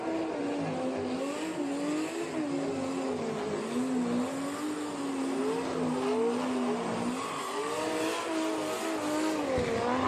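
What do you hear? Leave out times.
Drift car engines running at high revs.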